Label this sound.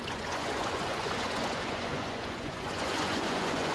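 ocean waves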